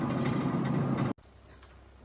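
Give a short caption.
Steady car-cabin noise of an engine running, with a thin steady whine.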